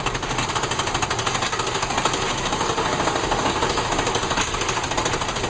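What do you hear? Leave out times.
Mine-train roller coaster climbing a lift hill: the lift chain and anti-rollback make a rapid, steady clatter under the cars.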